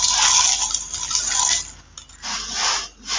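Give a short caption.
Dried split lentils, black peppercorns, small spice seeds and dried turmeric roots poured from a steel plate into a plastic basin of dried coriander seeds: a dry rattling hiss of grains sliding and falling.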